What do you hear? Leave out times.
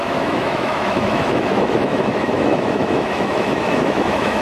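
Freight train of covered cement hopper wagons rolling steadily past.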